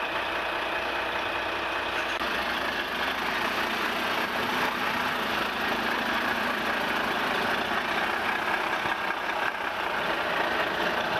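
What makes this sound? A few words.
truck engine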